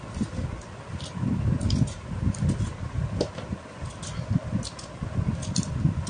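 A knife peeling tinda (apple gourd) over a steel tray: scattered faint clicks and scrapes over a low, uneven rumble.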